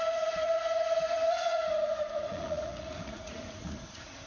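Steam locomotive whistle blowing one long held note, which sags slightly in pitch about two seconds in and fades towards the end. A low rumble comes up underneath in the second half.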